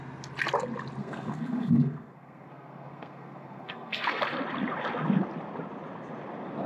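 Stand-up paddleboard paddle strokes in lake water: the blade dips, pulls through and lifts out with splashing and gurgling, twice about three seconds apart, then the start of a third near the end.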